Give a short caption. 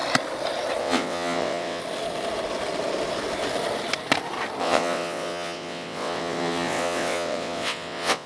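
Skateboard wheels rolling on pavement, over and over, broken by sharp pops and clacks of the board's tail and trucks striking the ground as tricks are done.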